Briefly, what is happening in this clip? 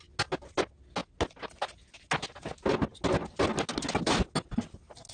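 Tools and parts clattering and knocking as they are picked up and set down on a wooden workbench while it is cleared.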